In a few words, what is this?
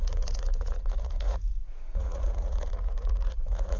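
mic scratching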